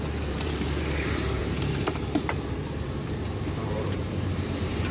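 Steady low rumble of road traffic passing close by, with a few short metal clinks about two seconds in.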